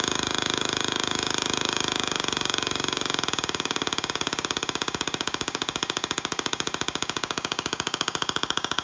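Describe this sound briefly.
Tesla coil discharging with a continuous electric buzz, made of very rapid pulses.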